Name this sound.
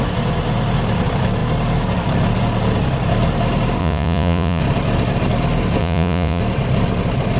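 motorcycle engine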